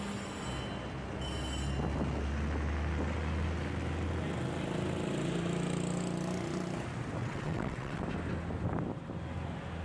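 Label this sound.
truck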